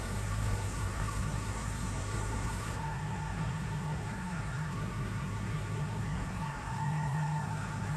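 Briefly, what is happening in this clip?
Tractor engine running steadily at idle.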